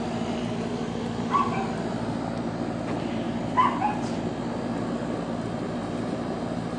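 A dog barking: a few short barks a couple of seconds apart, over a steady background hum.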